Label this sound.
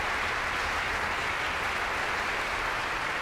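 applause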